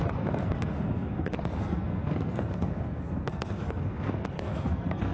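Fireworks display: aerial shells bursting in quick succession, a continuous deep rumble of booms with many sharp cracks and crackles over it.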